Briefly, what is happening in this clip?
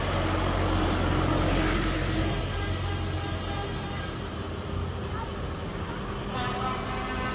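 Big farm tractors driving past close by, their diesel engines rumbling, and horns sounded several times.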